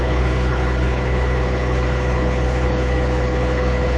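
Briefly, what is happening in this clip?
John Deere 1025R compact tractor's three-cylinder diesel engine idling steadily.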